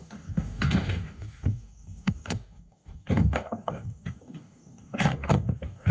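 Irregular knocks and thumps of a person shifting about in a plastic fishing kayak, the hull, seat frame and gear bumping, with the loudest knocks about three and a half seconds in and near the end.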